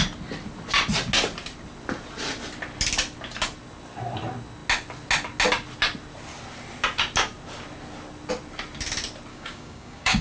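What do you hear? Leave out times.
Torque wrench ratcheting in short runs of sharp metallic clicks, with pauses between, as the nuts on an air-cooled VW Type 1 engine case are tightened.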